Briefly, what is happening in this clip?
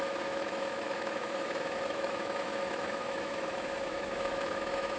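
Air compressor running steadily with a constant hum, alongside the hiss of an air spray gun spraying wood finish onto bare timber.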